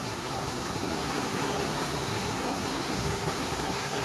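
Mountain headwater stream rushing over rocks and small cascades: a steady, unbroken rush of water.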